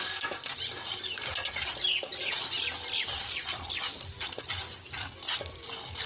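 Streams of milk squirting into a white plastic bucket as a cow is milked by hand, in a steady rhythm of short spraying squirts.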